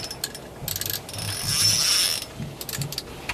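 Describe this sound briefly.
Spinning reel on an ice-fishing jig rod ratcheting in three long bursts of rapid clicking with a high whine, and single clicks between them, as a northern pike is fought on the line.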